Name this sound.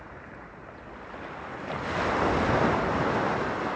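ocean waves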